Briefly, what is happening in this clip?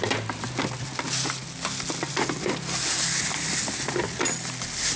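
Kitchen utensils and containers being handled and set down on a counter: irregular light clicks and knocks with a soft rustling hiss between them, over a low steady hum.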